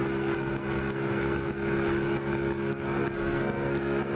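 Honda Pop 110's small single-cylinder four-stroke engine running at steady high revs at speed, its pitch held level, with wind rumbling on the microphone.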